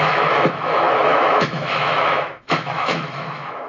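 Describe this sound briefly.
A clamour of many overlapping voices.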